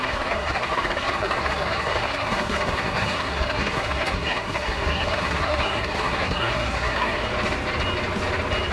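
Nissan forklift running, its reversing alarm starting about halfway through and giving short high beeps at a steady pace over a constant machine hum.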